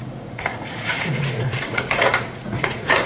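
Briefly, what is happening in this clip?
Paper and card packaging being handled: the light rustle and slide of card folders and leaflets.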